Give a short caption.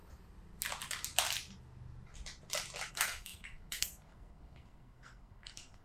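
Hands and cloth rustling against skin during a massage.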